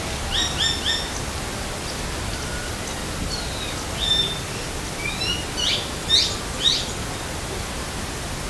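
Birds chirping: three quick short calls about half a second in, then scattered short chirps and two sharper, louder calls a little past the middle, over a steady background hiss.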